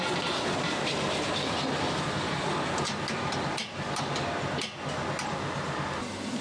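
Metal utensil knocking against a wok, about six sharp clanks in the middle of the stretch, over a steady roar of a gas burner and frying.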